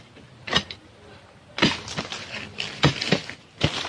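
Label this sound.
machete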